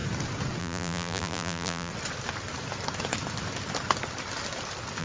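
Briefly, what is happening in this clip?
Steady heavy rain.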